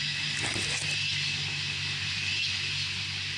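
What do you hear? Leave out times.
A motor hums steadily at a low pitch.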